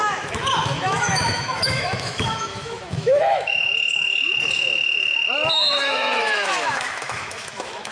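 Basketball shoes squeaking on a hardwood gym floor and a basketball bouncing, with voices in the background. About halfway through, a single high steady tone sounds for about two seconds.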